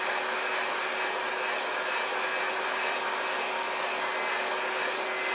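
Electric heat gun blowing hot air steadily over a filled chocolate mould to warm its surface, a constant rushing with a faint steady hum from the fan motor.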